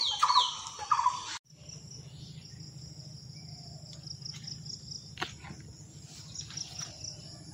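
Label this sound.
bird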